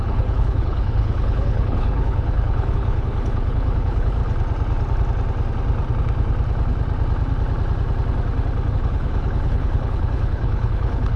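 Yamaha MT-07's parallel-twin engine idling steadily, with an even low throb of firing pulses.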